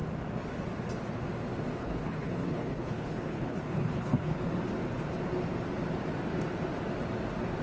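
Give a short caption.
Running noise inside the driver's cab of a JR Central 313 series electric train pulling away from a station: a steady rumble of wheels on rail, with a few sharp clicks.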